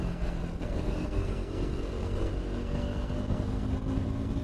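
KTM RC 390's single-cylinder engine pulling under way at road speed, its pitch rising slowly in the second half as the bike accelerates, over heavy wind rush on the microphone.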